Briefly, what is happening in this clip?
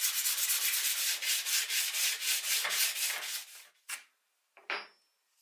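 A belt grinder runs steadily.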